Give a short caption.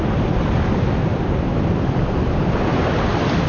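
Ocean surf washing and breaking, with wind rumbling on the microphone.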